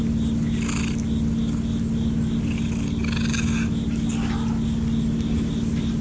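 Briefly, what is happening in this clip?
Siamese cat purring steadily and continuously. A cricket chirps in the background in a fast, even rhythm.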